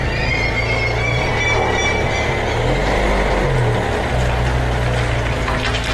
Soundscapes > Urban
AMBTown Traffic, seagulls, and street ambience heard from inside an open garage, Karlskrona, Sweden
Recorded 11:07 16/04/25 Inside a garage with its door open. The garage is in town and is facing a street. In the beginning a van drives away and later another van parks in the same spot. A few pedestrians and cars pass the street too. There’s also some noisy seagulls and a sparrows nearby. Zoom H5 recorder, track length cut otherwise unedited.